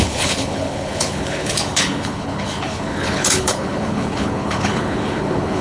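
A refrigerator's plug is pushed into the outlet with a sharp click, and a low steady hum sets in after it. Several more sharp clicks and clatter follow as multimeter test leads and wiring are handled.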